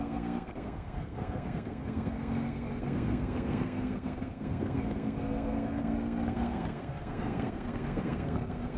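2018 Honda Grom's 125 cc single-cylinder engine running at high revs as the bike cruises in traffic, a steady engine note over low wind rumble. The note eases briefly about six and a half seconds in, then picks back up.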